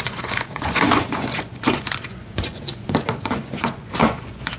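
Plastic packets crinkling and a small plastic box clicking as they are handled on a table: a run of faint, irregular rustles and light clicks.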